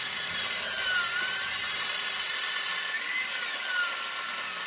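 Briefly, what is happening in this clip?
Electric drill running steadily, spinning a wooden knife handle held in its chuck, with wavering squeals that rise and fall as a hand-held pad and a wire are pressed against the turning wood.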